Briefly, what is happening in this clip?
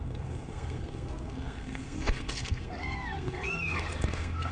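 Newborn kittens mewing.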